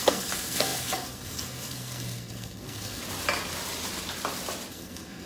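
Thin plastic shopping bag rustling and crinkling as a hand digs through it, with a few sharp clicks.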